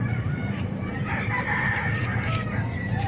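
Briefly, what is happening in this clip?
A rooster crowing faintly, with other curved calls scattered through, over a low steady rumble.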